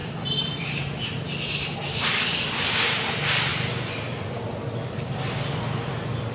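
A short high chirp about half a second in, then scratchy rustling noises that are loudest around the middle, over a low steady hum.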